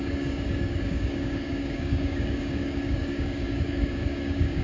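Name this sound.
control knob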